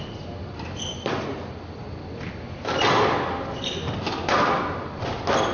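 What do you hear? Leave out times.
A squash rally.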